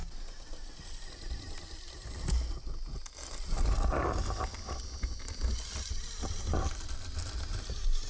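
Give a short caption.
Traxxas TRX-4M micro rock crawler climbing: a faint high whine from its motor and geartrain that rises and falls with the throttle. Scattered taps and scrabbling come from the tires and chassis against the rocks.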